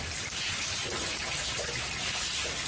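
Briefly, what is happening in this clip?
Steady rain falling, a constant hiss dotted with many small drop ticks.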